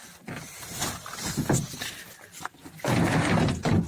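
Rustling and scraping of hands and tools working inside a car door's inner panel, with scattered light clicks, then a loud rough scraping stretch about three seconds in that lasts about a second.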